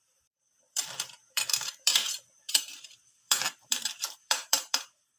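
A metal cooking utensil scraping and clinking against a metal cooking pot in about eight short strokes. The strokes start about a second in and stop shortly before the end.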